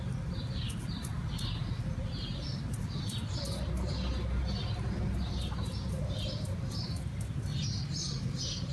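A small bird chirping over and over, short falling chirps about two to three a second, over a steady low rumble.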